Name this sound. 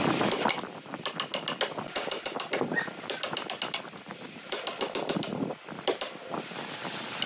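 hand tool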